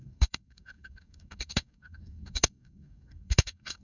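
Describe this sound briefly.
Sharp taps of a steel wrench used as a hammer, striking a hand-held pin punch to pierce holes in the bottom of an aluminium soda can. The many strikes come at uneven intervals.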